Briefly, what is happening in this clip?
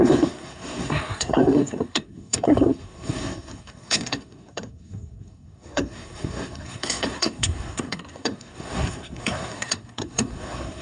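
Metal hand tools clinking and clicking against each other and against the trailer's brake parts in short, irregular bursts, as a wrench works the nuts on a trailer brake chamber.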